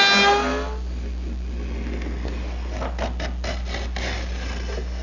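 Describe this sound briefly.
Table-mounted router whining at a steady high pitch as its bit cuts along a wooden kayak paddle shaft, the pitch wavering slightly under load.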